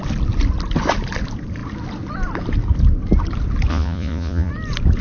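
Hooked rainbow trout splashing and thrashing at the water's surface as it is brought toward the net, in short irregular splashes over a low steady rumble of wind on the microphone.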